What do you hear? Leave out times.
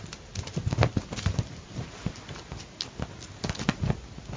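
A Cadbury Fudge wrapper crinkling in irregular sharp crackles as a cat bats, bites and pounces on it, with a few soft thuds of its paws on a duvet.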